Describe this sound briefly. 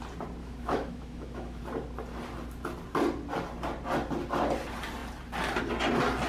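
A cardboard box being opened by hand: the packing tape is slit with the pointed tail of a plastic comb and pulled, with cardboard rubbing and scraping and scattered sharp taps and knocks.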